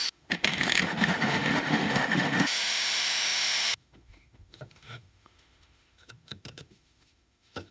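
A cordless drill runs, boring into an epoxy-coated wooden base, in loud stretches that stop abruptly about three and a half seconds in. Then light clicks and taps of wooden pieces being fitted together, with one sharper knock near the end.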